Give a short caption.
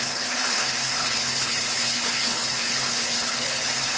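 Small countertop blender running at a steady high speed, puréeing basil, soy milk and lime juice into a liquid dressing.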